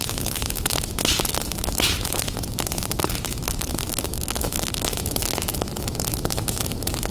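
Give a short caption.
Wood fire crackling in a fireplace: dense, irregular sharp pops and snaps over a soft, steady low rumble.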